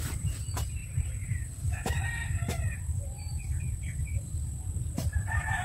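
A rooster crowing twice, once about one and a half seconds in and again near the end, with a few sharp clicks in between.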